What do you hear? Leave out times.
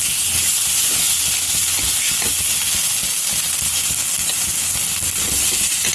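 Masala and green peas sizzling in oil in a kadhai, a steady frying hiss.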